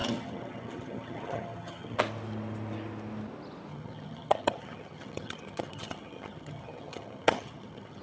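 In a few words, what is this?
softball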